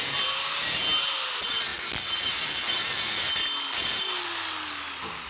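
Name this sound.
angle grinder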